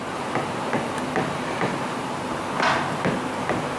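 Stylus tip tapping and sliding on the glass of an interactive display while handwriting: light clicks about twice a second, with a slightly longer scrape about three seconds in.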